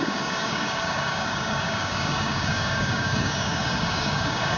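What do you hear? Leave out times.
Claas Lexion combine harvester running steadily under load while threshing rapeseed: a continuous drone of its diesel engine and threshing machinery, with several steady tones held throughout.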